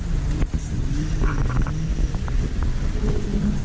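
Car driving along: a heavy low rumble of engine and road noise, with the engine note rising and falling, heard from inside the moving car.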